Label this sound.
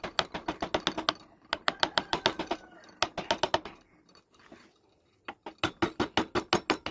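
mallet and chisel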